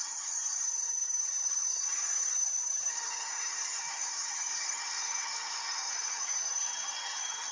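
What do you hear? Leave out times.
Compact router mounted as the spindle of a homemade CNC machine, running with a steady whine as it carves a wooden board.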